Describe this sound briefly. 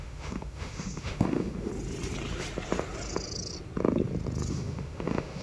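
Himalayan Persian cat purring faintly and steadily.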